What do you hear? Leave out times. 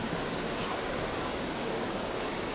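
Steady hiss of an indoor diving pool hall, a running-water or rain-like noise that holds even throughout with no distinct event.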